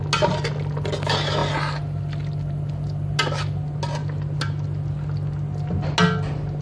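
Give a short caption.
A metal spoon stirring fish in sauce in a metal cooking pot, scraping along the pot and knocking against its side in a few sharp clinks.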